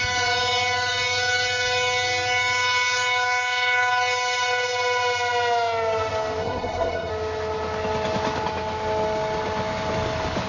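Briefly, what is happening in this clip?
A train horn passing close by.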